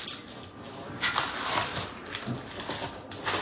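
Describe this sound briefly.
Packaging rustling and crinkling in hands in irregular bursts as a small package is handled and opened.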